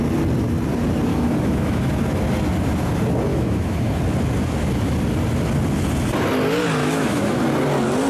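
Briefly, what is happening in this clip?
Dirt late model race cars' V8 engines running at speed around a dirt oval, several cars on track at once, their engine notes rising and falling as they pass.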